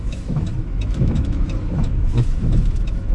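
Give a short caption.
Inside a car driving in heavy rain: steady low road and engine rumble, with many small sharp ticks of rain hitting the car.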